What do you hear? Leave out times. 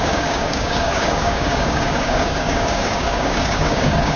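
Steady heavy rain falling on a hard surface.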